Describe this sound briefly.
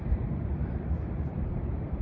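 Outdoor city ambience: a steady low rumble of distant traffic and air, with a few faint ticks and no clear single event.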